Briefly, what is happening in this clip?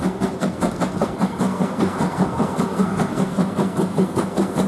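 The C11 325 steam tank locomotive works past with its exhaust beating.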